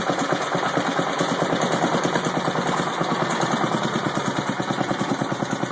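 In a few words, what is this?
small engine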